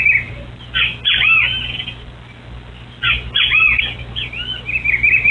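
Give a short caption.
Small songbirds calling in four bursts of high, arching chirps, some running into short, rapid chattering trills.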